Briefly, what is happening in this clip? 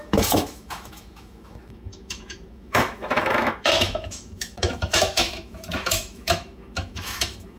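Clicks, knocks and clatter of hard plastic and metal parts being handled: the KitchenAid slicer/shredder attachment's pieces lifted out of their box and fitted onto the stand mixer, in several short bursts.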